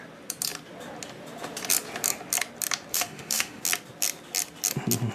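Socket ratchet wrench clicking in an even rhythm, about three clicks a second, as it is swung back and forth to loosen a bolt.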